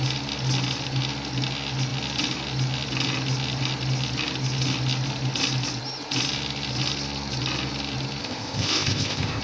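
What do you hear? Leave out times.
Anet E16 3D printer running a print: its stepper motors whine as the head and bed move, over a steady hiss.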